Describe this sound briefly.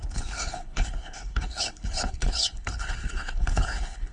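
Metal spoon clinking and scraping against a steel bowl, mixing powdered sugar into whipped egg cake batter, with many irregular clicks.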